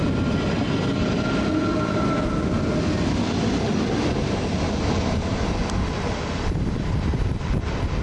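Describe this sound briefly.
NS SGMm Sprinter electric multiple unit running past the platform: rumble of wheels on the rails with a whine that glides in pitch.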